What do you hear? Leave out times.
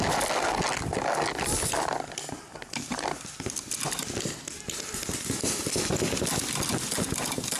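Paintball game action: many scattered sharp pops and smacks of paintball markers firing and paintballs striking the inflatable air bunkers, irregular.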